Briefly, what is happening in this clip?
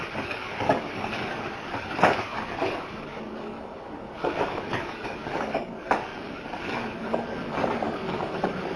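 Whine of a mini RC crawler's tiny geared electric motors (two small servo motors driving a Tamiya 1/32 Mini Monster gearbox), cutting out briefly a few times as the throttle is let off.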